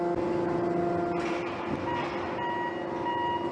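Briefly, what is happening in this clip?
Boldrini 300-ton dishing press at work on a steel plate, its hydraulics giving a steady hum with a higher whine running through.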